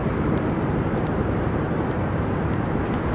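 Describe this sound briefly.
Steady outdoor city background.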